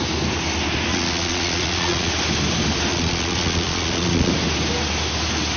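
Mahindra Hadamba threshing machine running and threshing crop: a steady, loud whirring rush from the drum and fan over a constant low drive hum.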